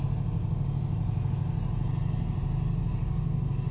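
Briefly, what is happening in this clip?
Heavy diesel freight locomotive pulling away under power, its engine note strong and steady.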